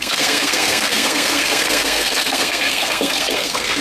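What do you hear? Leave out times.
Rice being washed by hand in a metal pot of water.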